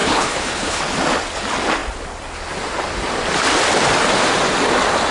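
Small sea waves breaking and washing up a sand beach, the surf swelling near the start and again about three and a half seconds in, with some wind rumbling on the microphone.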